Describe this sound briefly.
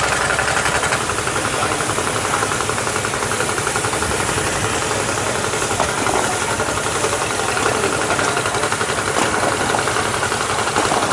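Engine of a water pump running steadily at an even speed, with a regular knocking beat, driving the hoses used to wash flood mud off the ghat.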